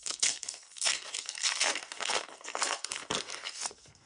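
Panini trading-card booster pack's wrapper being torn open and crinkled by hand: a run of irregular crackling rustles that is loudest in the middle and dies away near the end.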